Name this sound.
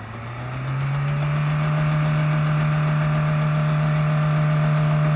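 car engine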